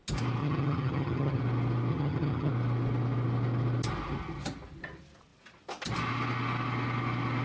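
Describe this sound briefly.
1960s Dayton 1/3 HP, 1725 RPM electric motor driving a 1950s Craftsman King Seeley lathe through a V-belt and step pulley.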